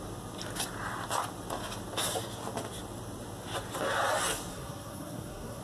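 Paper cover and pages of a large paperback print book rustling and scraping as hands open the cover and fold it back, with hands sliding over the paper. A few short scrapes, then a longer rustle about four seconds in.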